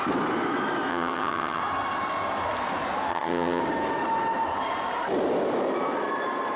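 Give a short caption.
Balloons popping one after another: about ten sharp bangs at irregular intervals as they are burst by being sat on. Underneath runs a crowd shouting and cheering.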